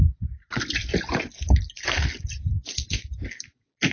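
Plastic bottles and containers being handled and set down on a truck's diamond-plate bed: irregular crinkles, knocks and scrapes, with a little water sloshing.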